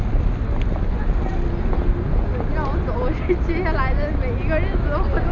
The crowd, Bicycle brake sound, Trumpet, Brakes sound, Footsteps, Traffic Sound, Binaural recording, Zoom H6+ Soundman OKM II
25 November 2013, ~16:00